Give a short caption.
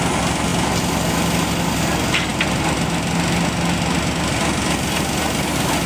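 Train locomotive's engine running steadily close by.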